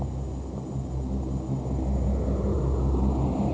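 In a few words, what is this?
car engine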